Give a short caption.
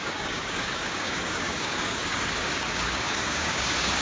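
Rushing river water flowing across a flooded causeway and splashing around a four-wheel drive driving through it, with the vehicle's engine running low underneath.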